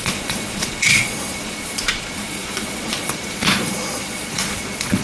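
Scattered small clicks and taps as camera-lens parts and small tools are handled during reassembly of an AF Nikkor 50mm f/1.4 D lens. The loudest click comes about a second in and has a brief metallic ring. A second strong click comes a little past the middle, with lighter ticks between.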